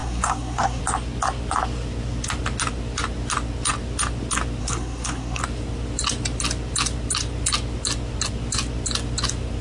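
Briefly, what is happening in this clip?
Gloved fingertips tapping on a small shot glass with a handle.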